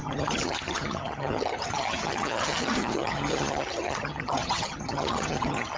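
Kayak paddle strokes through calm water, with splashing and drips from the blades, the loudest swish of water about halfway through.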